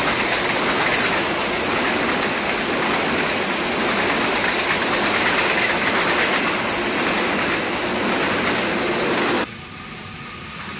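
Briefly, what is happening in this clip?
Passenger coaches rolling past on the rails with steady wheel noise.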